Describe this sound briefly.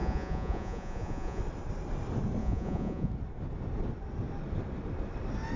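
Zero FXS electric motorcycle accelerating.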